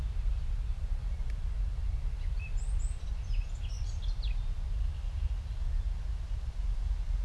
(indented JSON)
{
  "title": "Berlin, Buch, Mittelbruch / Torfstich - wetland, nature reserve",
  "date": "2020-06-19 13:00:00",
  "description": "13:00 Berlin, Buch, Mittelbruch / Torfstich 1",
  "latitude": "52.65",
  "longitude": "13.50",
  "altitude": "55",
  "timezone": "Europe/Berlin"
}